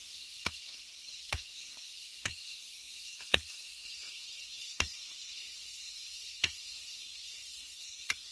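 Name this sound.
hand tool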